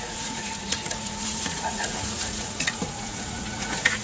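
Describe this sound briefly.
Egg, ham and a square patty frying on a flat-top griddle: a steady sizzle.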